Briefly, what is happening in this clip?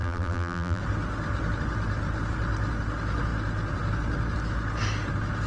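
Boat engine idling, a steady low drone.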